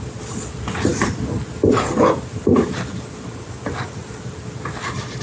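Spatula scraping thick whipped egg-white batter out of a stainless steel mixing bowl: faint soft scrapes, with two sharper knocks about one and a half and two and a half seconds in.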